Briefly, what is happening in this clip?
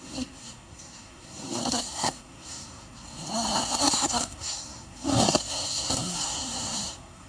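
Staffordshire bull terrier puppy barking and huffing in its sleep while dreaming.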